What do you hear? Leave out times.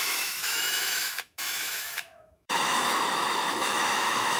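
Electric drill boring into a PVC plate in four bursts, its pitch sliding as the trigger is eased.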